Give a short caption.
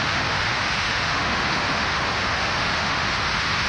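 Steady, loud rush of wind over a camera mounted on the left wing of a Cessna 140A in flight, with the plane's engine and propeller running beneath it as one unbroken noise.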